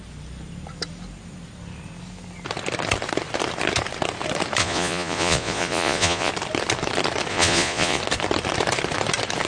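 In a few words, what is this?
rain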